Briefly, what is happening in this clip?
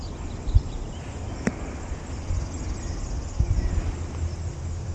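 Outdoor field ambience.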